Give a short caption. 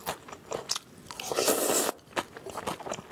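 Close-miked eating of spicy cold noodles (naengmyeon): several long, noisy slurps of noodles, with wet chewing clicks between them.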